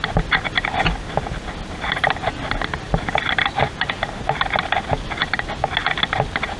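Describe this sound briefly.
Footsteps and light clicks and taps on a wooden shop floor, irregular.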